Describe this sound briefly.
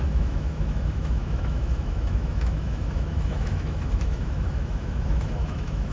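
Airbus A380 cabin noise during the landing rollout: a low rumble of the aircraft decelerating on the runway, fading gradually as it slows.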